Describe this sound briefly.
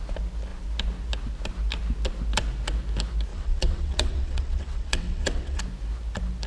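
Hand screwdriver with a socket bit working small screws on a motorcycle's handlebar switch housing.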